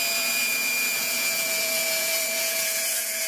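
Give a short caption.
A table saw motor and blade run with a steady high whine while a crosscut sled is pushed through the blade.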